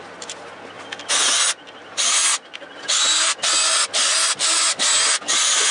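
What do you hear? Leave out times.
Cordless drill driving screws in short trigger bursts.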